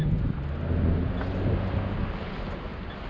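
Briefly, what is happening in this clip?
A 4x4 truck's engine running.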